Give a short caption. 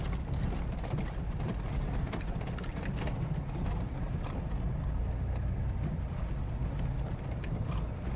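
Vehicle driving slowly over a rough, muddy dirt track, heard from inside the cab: a steady low engine and road rumble with frequent knocks and rattles from the bumpy ground.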